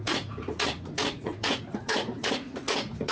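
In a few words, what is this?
hammer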